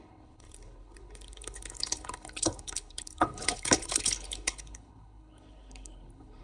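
Cooked beef curry sliding and being scraped out of a pan into a pot of thick dal mixture: wet splattering and plopping with small clicks of the pan, busiest from about one to five seconds in.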